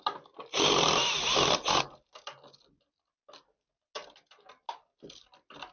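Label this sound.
cordless drill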